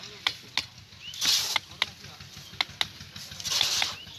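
Hand hammer striking a steel chisel to chip hardened concrete at the base of a rebar column, cleaning the joint surface. About eight sharp, ringing strikes come mostly in quick pairs, with two short scratchy rushes of noise in between.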